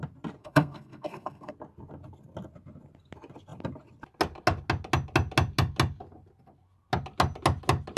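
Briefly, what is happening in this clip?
Plastic locking ring of a Skoda Octavia Mk3 in-tank fuel pump clicking against the tank flange as it is fitted and turned down, tight and going slowly.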